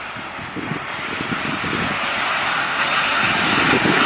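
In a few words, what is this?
jet airliner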